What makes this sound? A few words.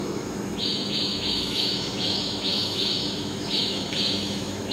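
chalk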